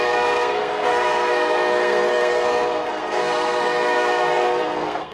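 Stadium horn sounding a loud multi-note chord like a train horn, in three long blasts of about two seconds each, over crowd noise, as a touchdown celebration signal.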